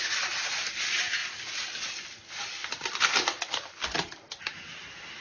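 Plastic Epsom salt pouch crinkling and crackling in gloved hands, most sharply about two and a half to four seconds in, over a light swish of water being stirred in a metal tub.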